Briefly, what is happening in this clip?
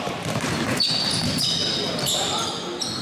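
Basketball game on a hardwood gym floor: a ball bouncing and several short high squeaks of sneakers as players run and cut, over voices in a large echoing gym.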